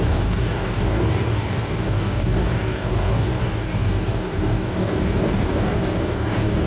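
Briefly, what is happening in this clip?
Airboat engine and propeller running at speed: a loud, steady drone with a rush of noise over it.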